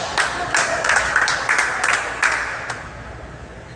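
A small group clapping irregularly over laughter, dying down after about three seconds.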